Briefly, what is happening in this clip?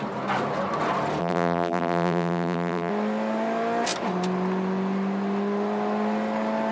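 Subaru WRX STI (VAB) with an upgraded turbocharger, its EJ20 turbocharged flat-four heard from inside the cabin on a flat-out lap.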